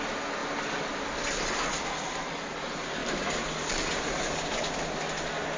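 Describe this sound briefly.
Steady engine and road noise inside a moving vehicle, with a low hum under a constant rushing hiss.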